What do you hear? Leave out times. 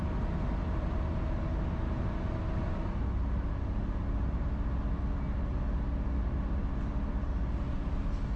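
Volvo B7TL double-decker bus on the move, heard from the upper deck: a steady engine drone with a loud vacuum-cleaner-like whine, the 'hoover' sound.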